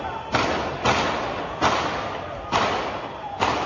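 A rapid series of five heavy explosion booms from the missile barrage, about one a second. Each hits suddenly and dies away in a long echo.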